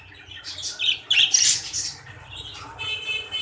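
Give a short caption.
Budgerigars chattering with rapid high chirps and warbles that come and go in spells.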